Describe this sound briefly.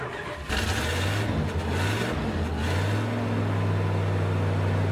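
1969 Chrysler Newport's 383 big-block V8 starting from cold.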